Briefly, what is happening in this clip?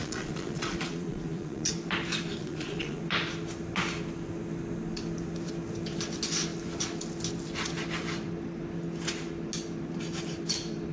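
Chef's knife and carving fork working through a cooked steak on a wooden cutting board.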